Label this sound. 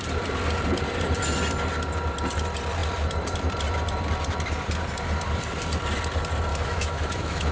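freight train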